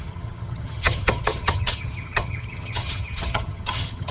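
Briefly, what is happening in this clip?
Aluminium foil crinkling and crackling in an irregular string of sharp crackles as it is pressed and folded down over a pot, partly with kitchen tongs.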